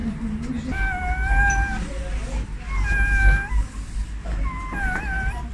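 Newborn puppies, only a day or two old and chilled, whining: three high, thin cries, each up to about a second long, with short pauses between.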